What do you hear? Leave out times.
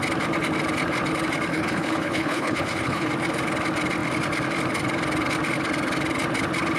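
Boat's outboard motor idling steadily.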